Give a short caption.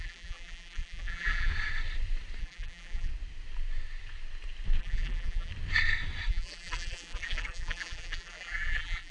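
Mountain bike descending a rocky, gravel trail: tyres crunching over loose stones and the bike clattering over bumps, with a steady low wind rumble on the action camera's microphone.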